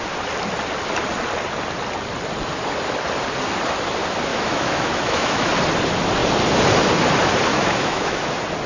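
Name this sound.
ocean waves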